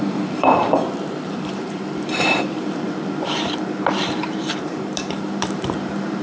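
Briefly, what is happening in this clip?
Long scalloped-edge knife slicing beef tenderloin into strips on a wooden cutting board: irregular sharp knocks as the blade meets the board. A steady low hum runs beneath, the air fryer preheating.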